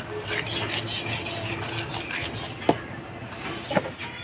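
Fingers rubbing ghee over a newspaper lining inside an aluminium bowl: a soft, scratchy, repeated rubbing that eases off after about three seconds, with a couple of light knocks near the end.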